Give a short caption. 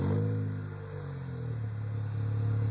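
Acura RSX base's 2.0-litre four-cylinder engine heard through an HKS Hi-Power aftermarket exhaust.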